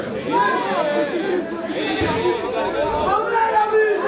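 Several voices talking at once, an indistinct babble of overlapping speech.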